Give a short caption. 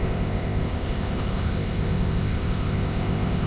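Motorcycle engine running at a steady cruise.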